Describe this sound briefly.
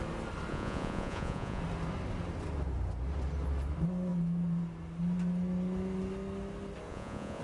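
BMW E36 M3 3.2-litre straight-six heard from inside the caged cabin on a track lap, revving up and falling back again and again as the driver shifts and lifts for corners.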